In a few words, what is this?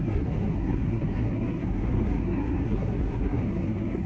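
vehicle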